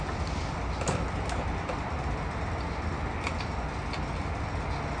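A few light, sharp clicks as a wire's push-on spade connector is fitted onto the terminals of a gas dryer timer, over a low steady background hum.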